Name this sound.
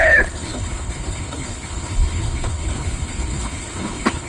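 rooster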